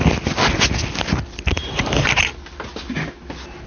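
Plastic wrapping crinkling and crackling as a laptop charger is pulled out of its bag: dense crackles for about two and a half seconds, then only faint handling.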